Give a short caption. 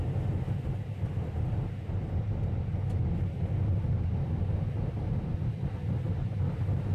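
Steady low rumble of a car driving, heard from inside the cabin: tyre and engine noise on a wet, snow-covered road.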